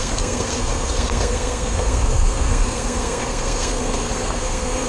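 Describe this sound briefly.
Honeybees buzzing around the hives in a steady hum.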